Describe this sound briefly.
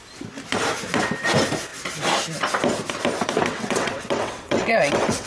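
Mallets striking turned wooden chair legs and spindles, driving them into a wooden seat.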